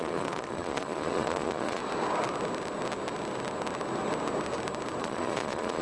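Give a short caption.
Steady road and tyre noise of a car driving at speed.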